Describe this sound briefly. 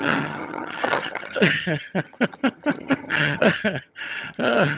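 Engwe Engine Pro fat-tyre e-bike rattling and knocking as it is ridden over rough singletrack, with many short clicks and knocks. Several short sounds falling in pitch come in among them, groan-like.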